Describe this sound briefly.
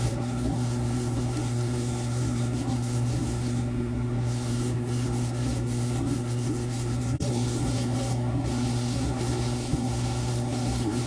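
Rubbing and sanding noise over a steady hum.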